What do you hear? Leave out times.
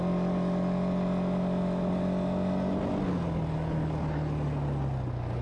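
Quad bike (ATV) engine running under way on a dirt trail, its pitch climbing and dropping several times as the throttle is opened and eased.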